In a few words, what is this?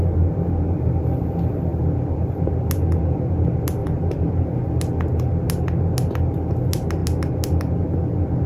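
hum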